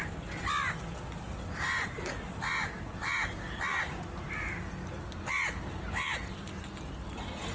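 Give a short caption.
House crows cawing.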